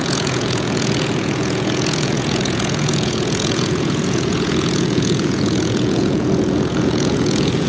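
Piston V-12 engines of a Supermarine Spitfire (Rolls-Royce Merlin) and a Messerschmitt Bf 109E (Daimler-Benz DB 601) running at low taxiing power, a steady propeller-driven drone.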